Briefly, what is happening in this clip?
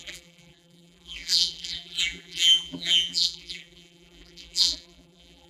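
Birds chirping.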